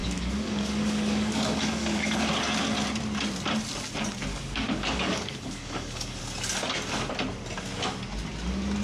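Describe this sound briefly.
A Doosan DX140W wheeled excavator's diesel engine working under load.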